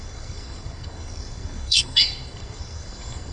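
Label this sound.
seed-finch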